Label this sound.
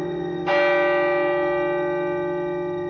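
bell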